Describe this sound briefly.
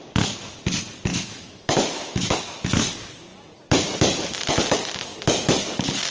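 Aerial fireworks going off: sharp bangs in quick clusters, with crackling and hissing between them and a few brief lulls.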